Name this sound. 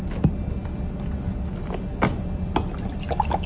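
pouring water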